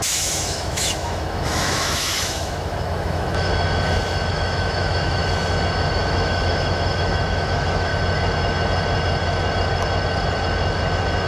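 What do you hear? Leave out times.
Diesel freight locomotives running slowly past at close range, a steady low engine drone under several steady high-pitched whining tones.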